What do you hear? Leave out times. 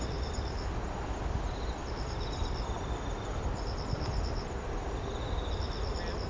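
Crickets and other night insects chirping.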